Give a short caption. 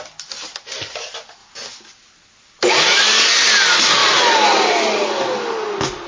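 Hard plastic clicks and knocks as the Black+Decker LB700 corded electric leaf blower is handled.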